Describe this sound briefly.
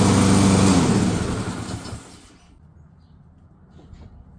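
Brand-new Benchmark 200 cc self-priming lawn mower engine, electric-started with no choke, running loud and steady at one speed.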